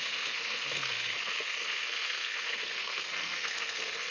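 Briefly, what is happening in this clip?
Mutton pieces frying in hot ghee in an aluminium pot on a portable gas stove: a steady sizzle that sets in suddenly just before and slowly grows quieter.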